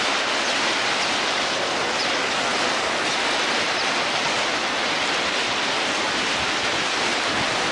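Steady rushing hiss of ocean surf.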